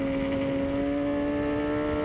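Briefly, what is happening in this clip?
Suzuki GSX-R sportbike's inline-four engine heard from on board at track speed, its revs repeatedly climbing and falling as it is ridden through corners, over steady wind rush.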